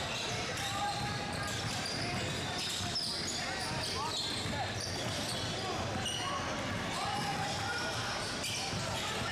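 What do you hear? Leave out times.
The din of a basketball game in a large echoing gym: many indistinct voices from players and spectators, a ball being dribbled on the hardwood, and short sneaker squeaks on the floor.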